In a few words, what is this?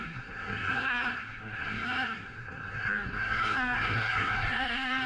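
snowmobile engine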